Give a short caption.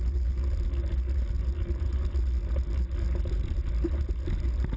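Steady low rumble of a vehicle riding along a bumpy forest dirt track, with scattered knocks and rattles from the bumps.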